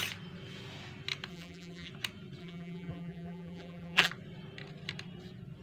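Plastic clicks and knocks from an HP 80A toner cartridge being handled and worked apart, the sharpest knock about four seconds in, over a steady low hum.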